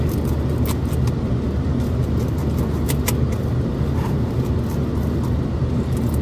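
Steady low rumble of a car idling, heard from inside the cabin, with scattered light clicks and taps as a hot calzone is cut up in its takeout container.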